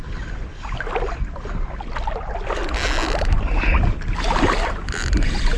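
Shallow seawater sloshing and splashing, in several short swishes, over a steady low rumble of wind on the microphone.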